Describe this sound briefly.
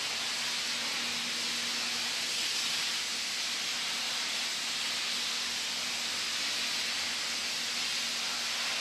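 Abrasive blasting nozzle hissing loudly and steadily as it strips salt-corroded rust from the steel body of a truck salt spreader, with a faint low hum underneath.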